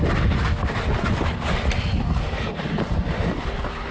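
Running footsteps on a dirt path covered in leaf litter, a quick run of irregular thuds with rustling and small snapping clicks. Wind buffets the microphone of the moving body-worn camera.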